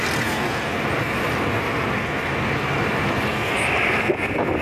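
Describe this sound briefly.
A moving car's road and engine noise, a steady rush.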